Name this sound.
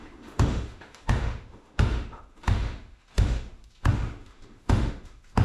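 hammer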